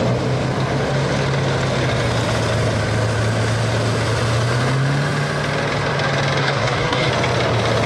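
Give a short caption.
Tracked armoured vehicles, an infantry fighting vehicle and main battle tanks, running their engines and clattering on their steel tracks while turning on pavement.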